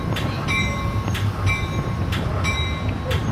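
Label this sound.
train bell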